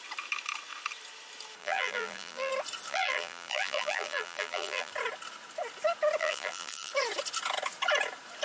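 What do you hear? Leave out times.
Fast-forwarded audio of nylon guitar strings being loosened and handled at the headstock: a rapid patter of small clicks.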